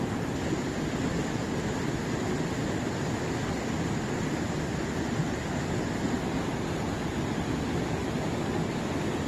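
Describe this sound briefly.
Mountain stream water rushing and splashing over boulders in a small cascade, a loud, steady, unbroken rush.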